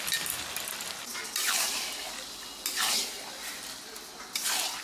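Chicken pieces frying in a pan with a steady sizzle, stirred with a spatula that scrapes across the pan three times.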